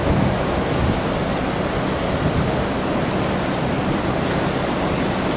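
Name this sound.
surf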